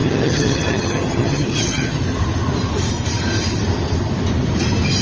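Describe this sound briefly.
Double-stack intermodal container train rolling past at close range: a steady rumble of steel wheels on rail, with a high, wavering wheel squeal above it and scattered clicks as wheels cross rail joints.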